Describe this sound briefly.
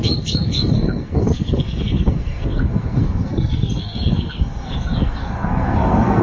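Small birds chirping and singing over a low, uneven rumble.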